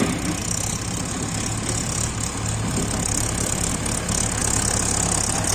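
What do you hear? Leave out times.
Heavy diesel engine idling steadily, an even low hum.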